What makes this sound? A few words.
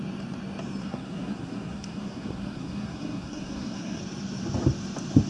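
hand tools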